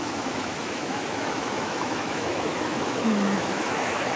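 Shallow rocky stream running over boulders: a steady, even rush of flowing water.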